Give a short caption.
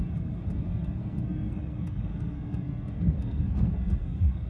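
Car driving on a snow- and ice-covered road, heard from inside: a steady low rumble of tyres and engine.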